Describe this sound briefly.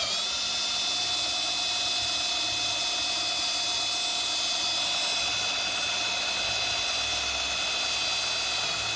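Cordless drill running steadily with a whine as an auger bit bores through the wall of a plastic barrel.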